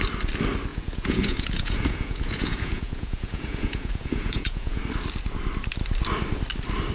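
Climbing gear being handled by hand: rustling of clothing and equipment, with several sharp metallic clicks of carabiners and hardware in the second half.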